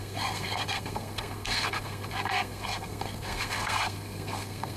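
A string of soft scratchy rustles, about six, from a hand-held camcorder being handled, over the recording's steady low hum. There is a sharp click right at the start.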